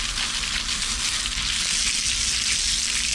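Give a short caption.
Garden hose jet spraying onto a concrete kennel floor.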